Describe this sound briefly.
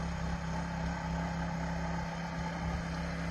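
Rear-tine garden tiller's gasoline engine running steadily as its tines churn the soil.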